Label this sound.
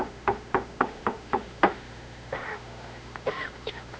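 applause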